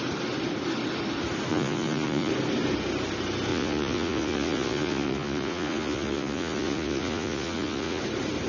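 Diesel engine of a KG420 crawler down-the-hole drill rig running steadily, a loud even machine noise with no breaks.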